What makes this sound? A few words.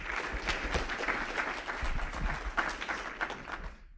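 applause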